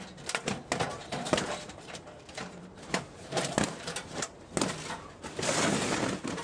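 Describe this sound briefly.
Folding sheet-metal wood stove being unfolded and assembled: irregular clinks, clanks and knocks of thin metal panels, with some rustling between them.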